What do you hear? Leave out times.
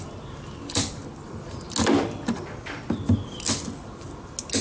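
Nippers snipping and prying the glued plastic drain-hose end off a washing machine's drain outlet: a run of sharp, irregular clicks and snaps.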